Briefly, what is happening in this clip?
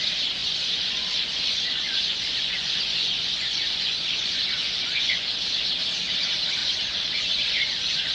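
Morning chorus of many birds chirping continuously in trees.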